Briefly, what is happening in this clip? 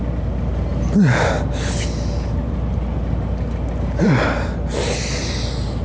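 A man grunting with effort during a set of cable pulls.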